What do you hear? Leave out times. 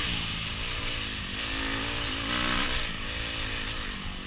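Honda CRF250R's single-cylinder four-stroke engine running under load on a dirt-bike trail ride, its pitch rising and falling again and again as the throttle is worked.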